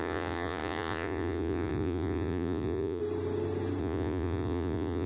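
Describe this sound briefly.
Truck-mounted borewell drilling rig running loudly and steadily while drilling.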